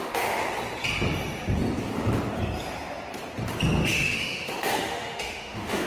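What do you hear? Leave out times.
Squash rally.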